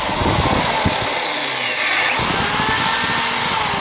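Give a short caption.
Titan TTB276DRL 850 W corded percussion drill running and boring a row of holes into a wall, its motor pitch rising and falling as it works.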